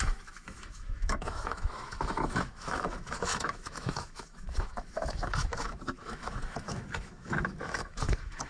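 Irregular scraping, rustling and light knocks of a mechanic's clothing, gloves and boots brushing against the tractor as he climbs about it.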